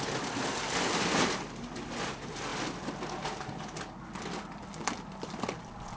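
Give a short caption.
Rustling, rubbing noise right on the microphone as a horse noses at the camera.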